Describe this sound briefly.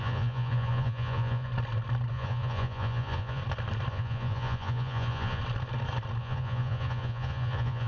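Iceboat's steel runners rumbling over the ice at speed: a steady low drone carried through the hull, with a hiss of wind and ice noise over it.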